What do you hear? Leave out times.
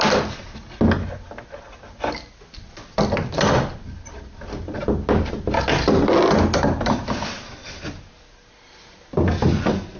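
Steel bar clamps being unscrewed and lifted off plywood panels, the clamps clattering as they are put down and the panels and wooden posts knocking on the plywood floor: irregular clusters of thunks and rattles with short pauses between.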